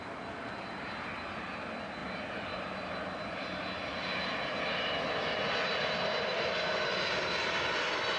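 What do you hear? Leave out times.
Boeing 747-400D airliner's four jet engines at approach power as it flies low overhead on final approach to land, gear down.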